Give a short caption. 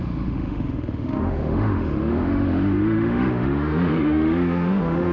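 2022 Honda CRF250R's single-cylinder four-stroke engine under hard riding, its pitch climbing and dropping again and again as the rider accelerates, shifts and backs off through the corners.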